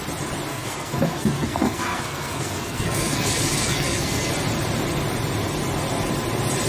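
Vending machine at work after a card payment: a few short knocks about a second in, then from about three seconds in a steady whirr as the spiral motor turns, over a constant hum. The slot is empty, so no product drops and the drop sensor reports a failed delivery.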